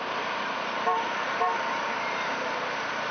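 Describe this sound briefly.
Vehicle horn tooting in two quick double beeps, each beep short.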